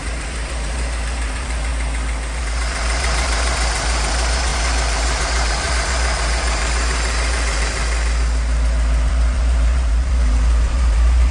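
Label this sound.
car engine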